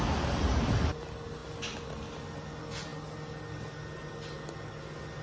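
City street noise for about a second, then an abrupt cut to the steady low hum of a small washroom's ventilation, with a couple of faint clicks.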